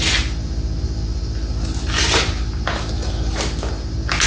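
Black disposable gloves being peeled off the hands: a few faint, brief rustles and snaps of thin rubber, the strongest near the end, over a low steady hum.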